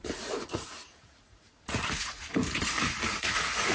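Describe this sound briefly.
Handling of packaging by hand: light taps and rubbing of a paper card on a kraft cardboard box.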